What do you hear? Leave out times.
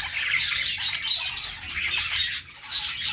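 A flock of budgerigars chattering and warbling together: a dense, unbroken stream of quick, high chirps from several birds at once.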